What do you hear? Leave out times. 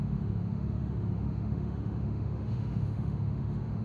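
A steady low mechanical drone, like an idling engine.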